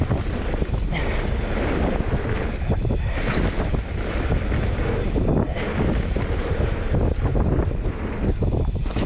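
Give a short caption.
Wind buffeting the microphone and mountain bike tyres rumbling over the trail during a fast downhill descent, with frequent short knocks and rattles from bumps in the track.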